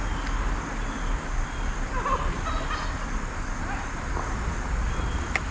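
Outdoor ambience with a steady low rumble, a short bird call about two seconds in, and a single sharp click near the end.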